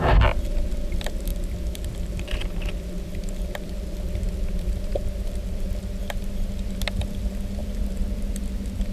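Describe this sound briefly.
Underwater sound picked up by a submerged camera: a steady low hum with several short muffled thumps and rushes.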